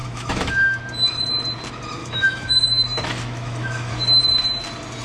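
Sectional overhead garage door rolling up along its tracks: a steady rumbling hum with a couple of knocks and short, high squeaks that come and go.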